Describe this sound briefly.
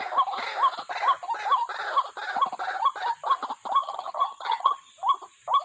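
White-breasted waterhens calling.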